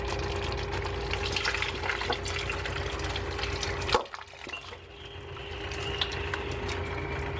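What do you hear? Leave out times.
Thick red sauce poured and scraped from a pan onto fried fish pieces in an enamel pot: wet sloshing with small scrapes and clicks.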